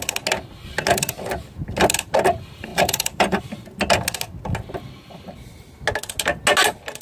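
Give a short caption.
Hand socket ratchet clicking in runs of strokes as a bolt on the car's front suspension is turned, with short pauses between runs and metal clinks of the tool on the bolt.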